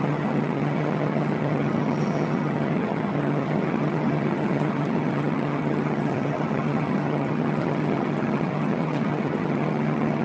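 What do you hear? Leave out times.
Airliner cabin noise at cruising altitude: a steady, even rush that does not change.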